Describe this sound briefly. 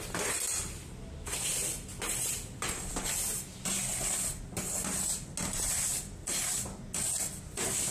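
Sieving machine sifting granulated palm sugar.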